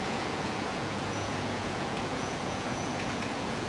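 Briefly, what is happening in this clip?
Shinkansen bullet train running slowly past on wet track, a steady rushing noise without distinct clicks or a horn.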